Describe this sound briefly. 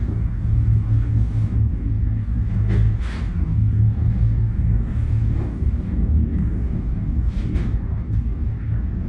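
Steady low rumble and hum of a moving gondola cabin, heard from inside, with a few faint ticks now and then.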